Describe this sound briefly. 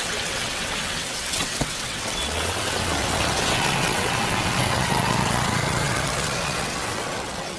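Rain and street traffic.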